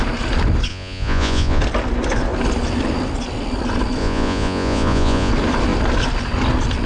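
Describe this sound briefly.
Mountain bike ridden fast down a dirt trail: tyres running over dirt, the bike clattering and knocking over bumps, and wind rumbling on the microphone.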